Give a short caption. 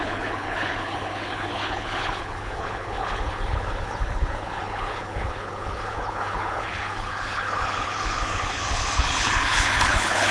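Turbine engine of a radio-controlled F-16 model jet flying by.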